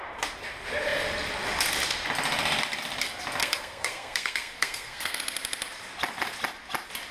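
Airsoft guns firing in the concrete corridors of a bunker: bursts of sharp clicking shots and BB hits, coming faster about five seconds in.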